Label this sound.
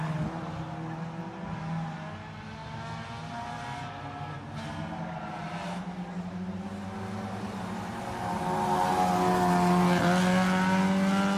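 race car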